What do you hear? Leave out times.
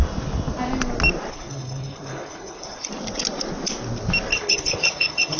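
Metal climbing gear, carabiners and protection, clinking and rattling in scattered sharp clicks as it is handled at the anchor.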